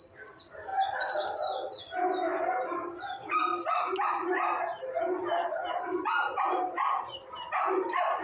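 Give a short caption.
Shelter dogs barking in the kennels.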